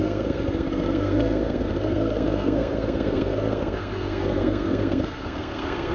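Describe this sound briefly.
Beta X-Trainer two-stroke dirt bike engine running as it is ridden along a trail, its note rising and falling with the throttle.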